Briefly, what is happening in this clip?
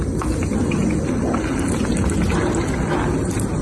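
Water running and splashing steadily, a continuous watery hiss with a few small ticks.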